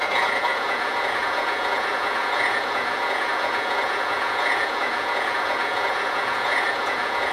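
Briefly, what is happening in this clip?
Model electric train running on its track: a steady rattling hum of wheels and motor.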